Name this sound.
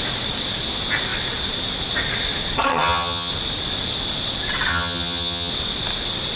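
mangabey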